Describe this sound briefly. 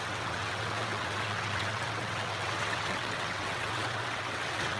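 River water running over rocks in a shallow riffle along the bank: a steady rushing.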